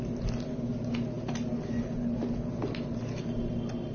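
Plastic spoon stirring a thick semolina and flour batter in a plastic bowl: faint, irregular wet squelches and light clicks.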